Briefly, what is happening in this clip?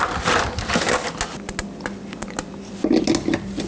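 Stiff clear plastic packaging crinkling and crackling in irregular bursts as an LED strip light is pulled out of it.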